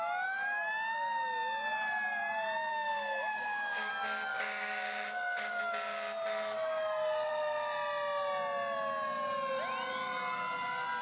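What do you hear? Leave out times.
Sirens of a line of passing fire engines and a police cruiser wailing together, many rising and falling tones overlapping.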